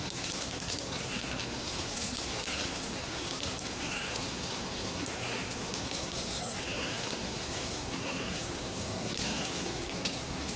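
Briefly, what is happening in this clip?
Forest ambience.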